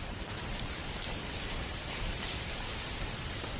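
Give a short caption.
Steady high-pitched drone of tropical rainforest insects, holding at two pitches throughout, with scattered sharp clicks and snaps.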